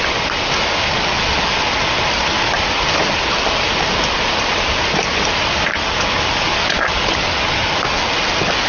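Small wooden jigsaw puzzle pieces clicking and tapping as they are picked up, handled and fitted into place: a scattering of short, irregular clicks over a steady background hiss.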